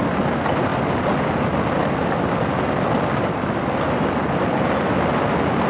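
Harley-Davidson Fat Boy V-twin running steadily at cruising speed, mixed with wind and road noise, with no change in speed.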